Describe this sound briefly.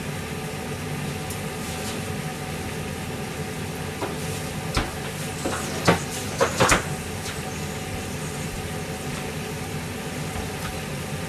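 Steady low hum and hiss from a kitchen gas stove burner under pans heating water and simmering vegetables.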